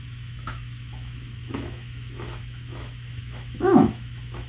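A man chewing a soft peanut and black sesame bar, with faint mouth clicks over a low steady hum; about four seconds in, a dog gives one short, high whine.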